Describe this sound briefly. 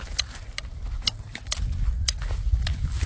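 Footsteps crunching through dry crop stubble: many small crackles and snaps scattered throughout, over a steady low rumble.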